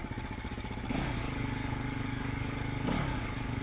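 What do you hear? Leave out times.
Off-road trail motorcycle engines revving in repeated bursts, pitch climbing and falling, as the bikes fight for grip in deep mud ruts.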